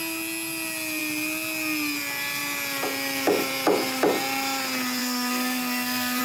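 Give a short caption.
Dremel rotary tool's cutoff wheel grinding through a metal screw. The motor whine sinks slowly in pitch under load.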